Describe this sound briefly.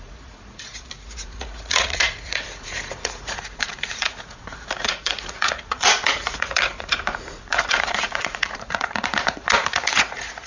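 Hard plastic parts of a Dyson motorised cleaner head being handled and fitted together.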